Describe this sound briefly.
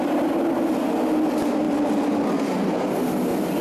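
Meitetsu Panorama Super electric train arriving in an underground station.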